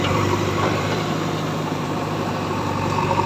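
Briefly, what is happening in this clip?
JCB 3DX backhoe loader's diesel engine running steadily, its pitch stepping up and down under changing load as the machine drives through soil and digs with its backhoe bucket.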